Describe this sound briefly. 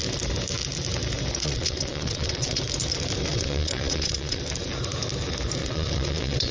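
Egg omelette frying in oil in a pan: a steady sizzle with scattered small crackles and pops.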